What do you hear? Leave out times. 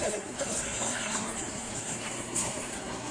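Vinegar pouring from a small plastic scoop into a tall plastic cup, a continuous splashing trickle.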